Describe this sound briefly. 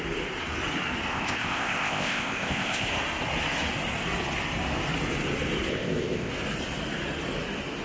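Steady rushing and splashing of a small mountain waterfall and stream cascading over granite boulders.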